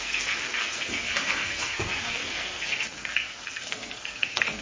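Skin-on pork belly deep-frying in a wok of hot oil, with a dense crackling sizzle and many small pops. The spitting comes from water on the meat, not from the holes pricked in the skin. The frying eases somewhat about three seconds in.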